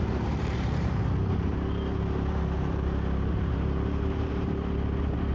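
Motor scooter engine running steadily amid road traffic noise.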